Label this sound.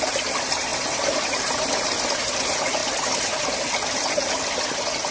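water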